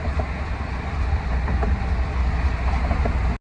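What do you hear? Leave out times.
Wind and outdoor noise.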